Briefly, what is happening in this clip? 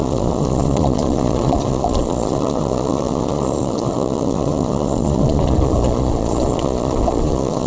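Outdoor thunderstorm ambience.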